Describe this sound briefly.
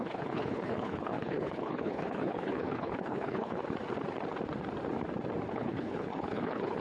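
Mondial Turbo Force 8 40 cm electric fan, fitted with a four-blade propeller in place of its eight-blade one, running at full speed: a steady rushing of moving air with the motor's hum.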